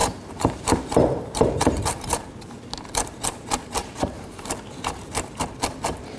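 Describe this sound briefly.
Metal cutlery clicking against dishes as food is arranged on a plate.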